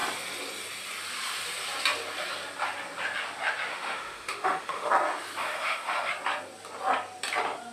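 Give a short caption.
A perforated steel spoon stirring and scraping masala with paneer in a metal kadai, giving many irregular sharp scrapes and clinks against the pan.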